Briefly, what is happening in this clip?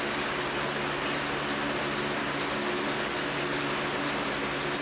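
Steady rushing noise with a low hum underneath, unchanging throughout.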